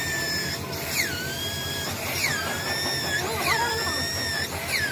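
Metal-cutting tool squealing against a cylinder head as it machines: a high-pitched squeal that swoops down in pitch and then holds, repeating about every second and a bit.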